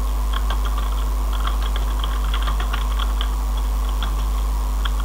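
Computer keyboard being typed on: faint, irregular key clicks coming in quick runs, over a steady low hum.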